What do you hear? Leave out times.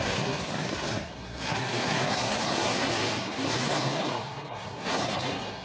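Monster truck engine revving hard in repeated surges, its pitch climbing and falling away again, with brief lulls between runs.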